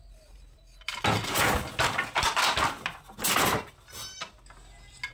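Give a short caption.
Wooden Jacquard handloom clattering in bursts of quick knocks as the weaver works it, the batten beating and the frame rattling.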